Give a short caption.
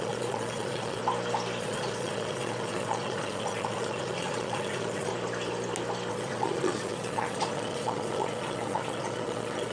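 Aquarium filtration running: water trickling and bubbling with many small pops, over a steady electrical hum from the pumps.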